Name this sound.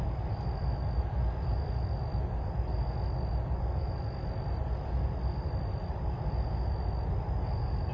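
insect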